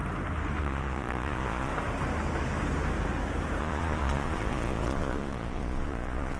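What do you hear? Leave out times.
Outdoor street ambience.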